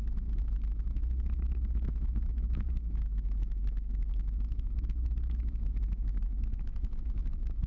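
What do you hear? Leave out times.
Steady low rumble of a car driving slowly, heard from the vehicle carrying the camera.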